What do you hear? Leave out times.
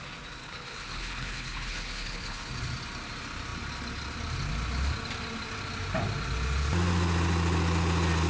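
Heavy diesel earthmoving engine running.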